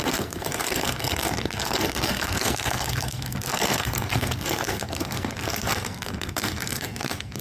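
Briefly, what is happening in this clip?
Jewellery packaging crinkling and rustling as it is handled and opened.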